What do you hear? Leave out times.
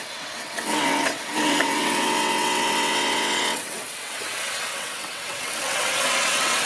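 Electric power tool working on the old pool coping, used to strip old concrete off the stones.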